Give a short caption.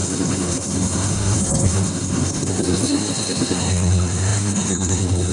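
Ultrasonic cleaning tank running with its liquid circulation pump: a loud steady hum with several high whistling tones above it, one of them slowly wavering in pitch.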